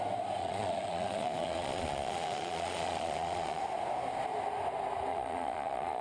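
Large stadium crowd cheering in a loud, steady roar.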